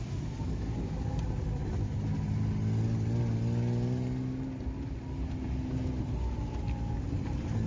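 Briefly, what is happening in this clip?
Car engine heard from inside the cabin during an autocross run. The revs climb steadily under hard acceleration, drop sharply at gear changes or lifts, and climb again several times.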